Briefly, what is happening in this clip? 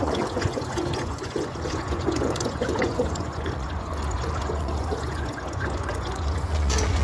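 Hot water and melted beeswax trickling out of the spout of a screw wax press in a steady stream as the boiled slumgum is squeezed.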